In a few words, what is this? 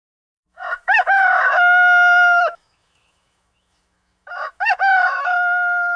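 rooster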